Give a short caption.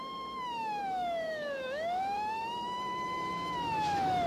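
Police van siren wailing, its pitch sweeping up and down, alternating long slow wails with quicker yelps.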